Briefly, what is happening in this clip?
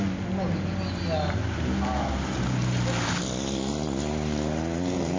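Rally car engine at high revs, its pitch dropping and climbing with throttle and gear changes.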